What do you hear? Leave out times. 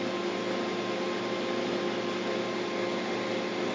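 Laser cutter running while its head cuts half-inch birch.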